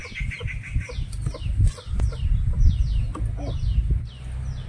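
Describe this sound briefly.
Chickens.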